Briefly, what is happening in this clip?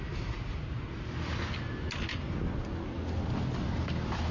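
A steady low rumble.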